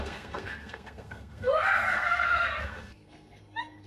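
A single loud, high cry that glides up at its start and is then held for about a second and a half before breaking off.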